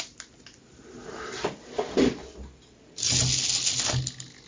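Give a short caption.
SG90 micro servo motors of a small 3D-printed robot arm buzzing in several short bursts as the joints move.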